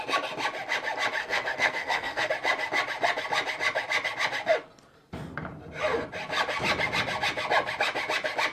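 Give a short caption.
A thin hand file rasping back and forth in the blade slot of a wooden bucksaw arm, in quick strokes.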